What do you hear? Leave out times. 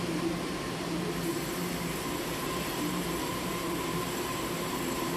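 TEMU1000 Taroko Express tilting electric train at an underground platform, its equipment giving a steady low hum.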